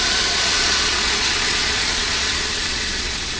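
Beaten egg mixture sizzling as it is poured onto the hot non-stick plates of an electric waffle maker: a steady hiss that slowly eases.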